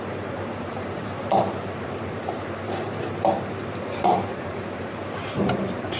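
Hands kneading dough in a dimpled mixing bowl, knocking sharply against the bowl three times, with a softer thud later.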